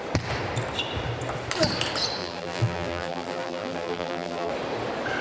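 A table tennis ball bounced on the table three times at uneven intervals, sharp taps while the player gets ready to serve, over the steady murmur of an arena crowd.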